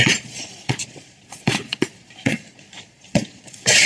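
Basketball bounced on an outdoor court: a series of separate dull knocks, roughly one every half second to second, mixed with shoe scuffs.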